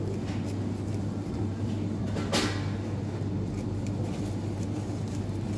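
Steady low mechanical hum with faint handling and rustling noises while a gilt-head sea bream is cut open with a blade; one short sharp sound stands out about two and a half seconds in.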